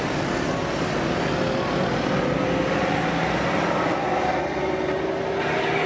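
Diesel railcar running along the track: a steady, loud mix of engine drone and wheel-on-rail noise, with a faint tone that drifts slowly in pitch.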